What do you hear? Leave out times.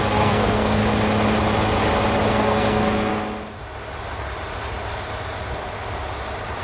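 Claas Lexion 8700 combine harvester running under load while cutting rice.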